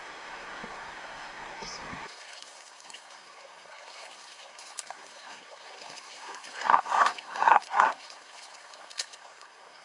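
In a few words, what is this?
river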